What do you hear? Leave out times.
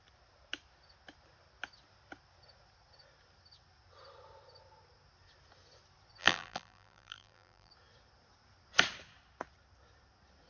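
Axe chopping into a box elder log.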